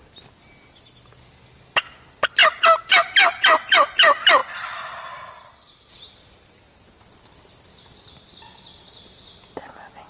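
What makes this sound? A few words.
turkey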